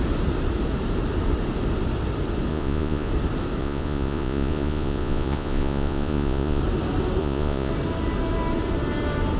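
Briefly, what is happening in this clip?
Steady low rumble of sea surf with wind on the microphone.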